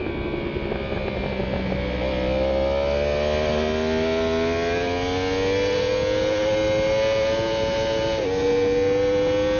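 Yamaha YZF-R1 sportbike's inline-four engine at full throttle on track, its pitch rising steadily as it accelerates out of a bend. Near the end a quick upshift drops the pitch suddenly before it climbs again, over wind rush at speed.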